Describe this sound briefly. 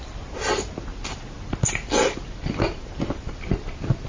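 Close-miked mouth sounds of eating soft, fall-off-the-bone pressure-cooked chicken in tomato sauce. There is wet chewing and slurping of meat strands.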